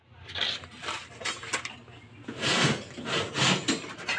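Shovel scraping and chopping into gravelly soil and rubble while a trench is dug, a quick run of rough scrapes and gritty strikes.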